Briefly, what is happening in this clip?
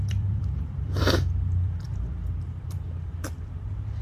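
A person eating ramen noodles close to the microphone: wet chewing.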